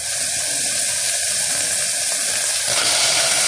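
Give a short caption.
Sliced onions sizzling as they fry in a pressure cooker pot, a steady hiss.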